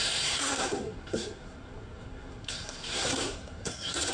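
DeWalt cordless drill driving a screw into a metal outlet cover in short bursts, two loud ones about half a second in and after three seconds. The screw is being run until it strips out.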